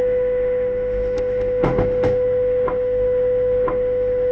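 WWV shortwave time-signal station received in AM on 25 MHz through a Yaesu FTdx10: a steady 500 Hz tone with a short tick about once a second, over faint static.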